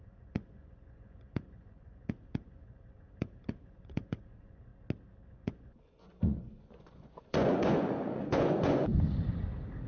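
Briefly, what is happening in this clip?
Scattered single rifle shots.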